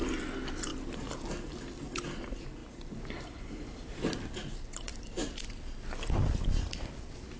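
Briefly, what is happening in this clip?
Close-up chewing, with the small irregular crackles and clicks of boiled crawfish shells being cracked and peeled by hand.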